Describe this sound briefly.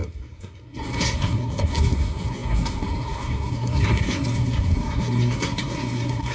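Metal parts of a tree stand being handled on a workbench: a few sharp knocks and clanks.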